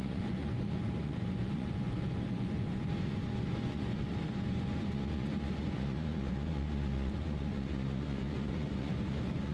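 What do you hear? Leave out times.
Steady cabin noise inside an Embraer E170 jet airliner in flight: a continuous deep drone of the engines and the air rushing past.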